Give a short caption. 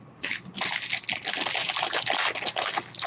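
Hockey card box and its wrapping being opened by hand.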